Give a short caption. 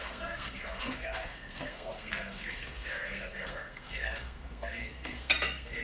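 Metal forks clinking and scraping against plates as two people eat, in scattered sharp taps.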